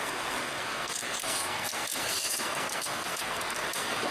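Sharp metallic clicks and light scrapes as a brake line and bending tool are handled, most of them bunched together in the middle. A steady hiss of rain on a tin roof lies underneath.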